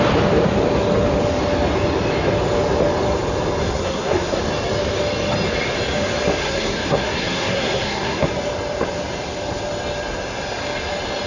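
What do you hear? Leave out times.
Passenger carriages of an arriving express train, hauled by an EP1M electric locomotive, rolling past as the train slows: wheels clicking over rail joints and a high squeal from the wheels and brakes.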